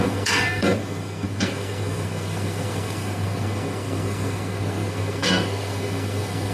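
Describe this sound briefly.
Metal slotted spoon clinking and scraping against an aluminium cooking pot as chopped tomato and potato go in, in two short clusters.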